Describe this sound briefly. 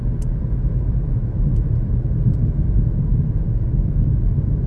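Car driving at road speed: a steady low rumble of tyres and engine.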